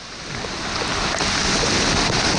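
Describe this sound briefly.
Steady heavy rain falling, with scattered sharp drop hits.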